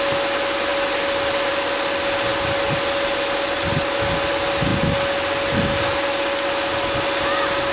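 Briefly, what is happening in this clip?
Electric bells of an Italian FS 64 level crossing ringing continuously and steadily while the red lights flash and the barriers are down, warning of an approaching train.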